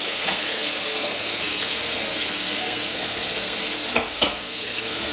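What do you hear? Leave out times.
Sliced onions sizzling steadily in a frying pan on the stove, with a faint steady hum underneath.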